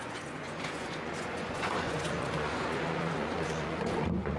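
PVC drain pipe being worked through a drilled hole in a wooden wall, scraping, with a click about one and a half seconds in and a few knocks near the end as it stops going any further. A steady low hum runs underneath.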